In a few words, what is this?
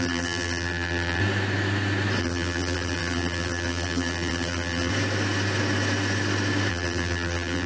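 lathe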